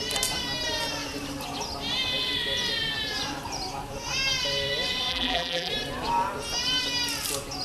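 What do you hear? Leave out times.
A high voice singing in long, wavering phrases that fall in pitch, one after another, with now and then a splash of water poured from a dipper.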